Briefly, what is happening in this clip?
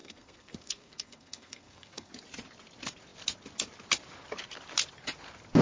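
A few faint, sharp clicks and ticks.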